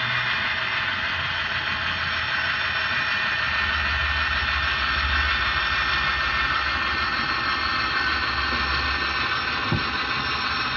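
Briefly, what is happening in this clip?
Model diesel locomotive pulling two lumber cars along the layout track: a steady hissing whir with a faint low rumble.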